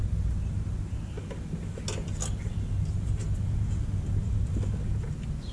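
Steady low machine rumble that eases near the end, with two light clicks a little over two seconds in.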